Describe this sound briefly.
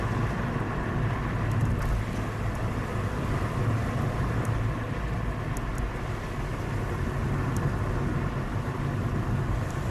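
A car driving along a road.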